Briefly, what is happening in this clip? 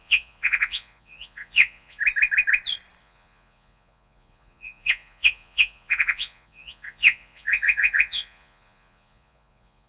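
Bird chirping in a looped background track.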